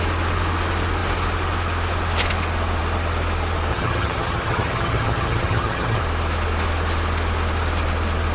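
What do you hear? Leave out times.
Turbocharged Nissan Micra's engine droning steadily, heard from inside the cabin while driving.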